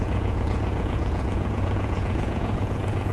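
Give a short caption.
Large single-screw harbour tug's diesel engine running steadily, a low, even rumble.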